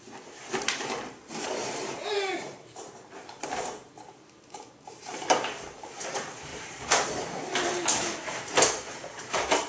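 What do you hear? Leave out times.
Plastic ride-on push toy being pushed and knocked about on a hardwood floor, its wheels and body clattering and bumping in irregular bursts.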